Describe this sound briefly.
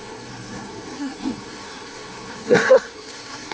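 Steady rush of the river current along the bank.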